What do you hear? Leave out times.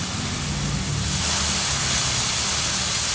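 Meat sizzling on the hot domed grill of a moo kata hot pot, a steady hiss.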